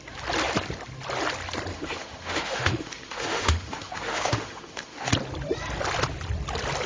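Water splashing in repeated surges, roughly one a second, from swimming strokes in a river.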